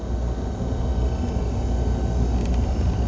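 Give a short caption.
Steady low room hum with a faint even hiss, from background machinery such as air handling.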